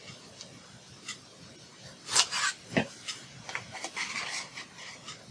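Large arthritis scissors cutting paper: scattered sharp snips and clicks, the loudest close together about two and a half seconds in with a duller knock just after, then a spell of paper rustling.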